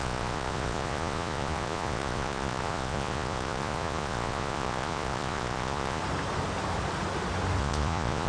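Steady rush of water running through a low lake dam into the channel below, an even hiss with no pauses. A faint low hum rises briefly about eight seconds in.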